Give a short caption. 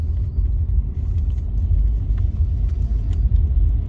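Car driving on a wet road, heard from inside the cabin: a steady low rumble of engine and tyre noise, with light ticks now and then.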